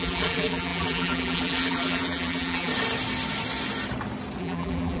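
Circular sawmill machinery running, heard faintly: a steady mechanical hum with a few held tones.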